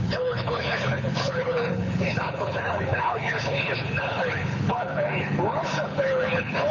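Continuous indistinct talking over a steady low hum.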